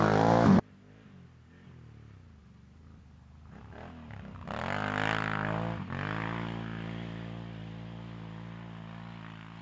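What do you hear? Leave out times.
Can-Am Renegade 1000 quad's V-twin engine revving hard under acceleration, its pitch climbing and dropping repeatedly with the throttle and gear changes.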